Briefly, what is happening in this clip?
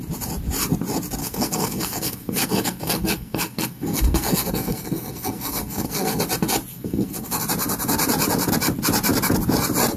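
Pastel pencil scratching and rubbing across textured paper in many quick strokes.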